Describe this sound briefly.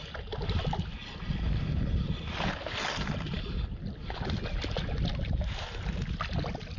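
Hooked chain pickerel thrashing and splashing at the water surface as it is fought on a spinning rod, with several stronger splashes along the way.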